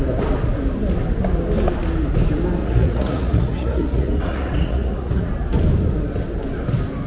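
Indistinct chatter of many visitors echoing in a large hall, with no single voice standing out, and occasional knocks or footsteps scattered through it.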